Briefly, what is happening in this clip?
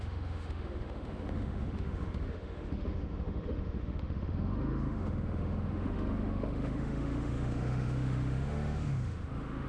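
Motorcycle engine running on the move, its pitch stepping up and down as it changes speed.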